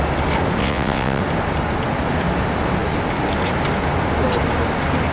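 Steady urban traffic noise: an even, unbroken rumble and hiss with no sudden events.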